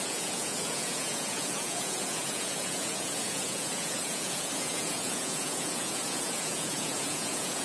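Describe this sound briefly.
Floodwater rushing down a street in a fast, churning torrent.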